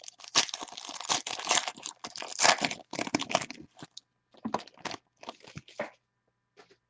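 Foil wrapper of a 2015 Panini Rookies & Stars football card pack being torn open and crinkled. Dense rustling and tearing for about five seconds, then a few scattered crinkles.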